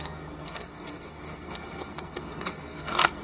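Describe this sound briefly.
A lizard crunching dubia roaches: scattered short crackles and clicks.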